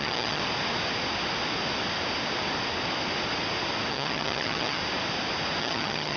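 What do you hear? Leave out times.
Fast-flowing mountain stream rushing over boulders in small rapids: a steady, unbroken rush of water.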